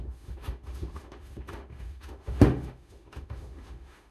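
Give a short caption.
Minced meat being kneaded by hand with spices in a bowl: irregular wet squishing and slapping, with the bowl knocking against the table in a few louder thumps.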